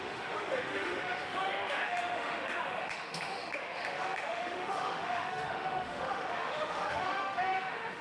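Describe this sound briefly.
A basketball dribbled and bouncing on a hardwood gym floor, with short squeaks of shoes on the court, over the chatter of a crowd in a large echoing gym.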